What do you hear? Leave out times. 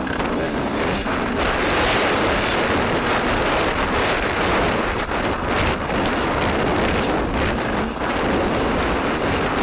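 Off-road dirt bike engine ridden over rough ground, heard close up from the bike.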